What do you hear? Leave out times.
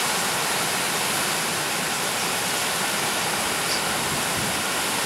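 Stream water rushing and tumbling over rocks in a small cascade, a steady even hiss.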